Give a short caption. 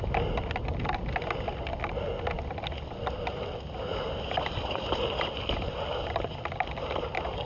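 Mountain bike rattling and clattering over a rough, rocky trail, a dense run of small knocks from the frame, chain and tyres on stone.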